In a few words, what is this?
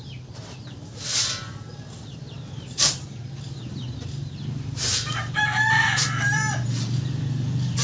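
rooster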